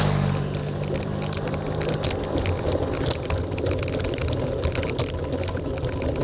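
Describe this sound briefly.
Bicycle climbing slowly over rough cobblestones: a steady rattling rumble with frequent sharp knocks as the wheels hit the stones.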